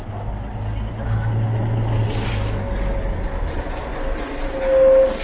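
Large intercity coach driving slowly past at close range, its engine giving a low rumble that is loudest a second or two in. There are short hisses twice, and a brief high squeal just before the end.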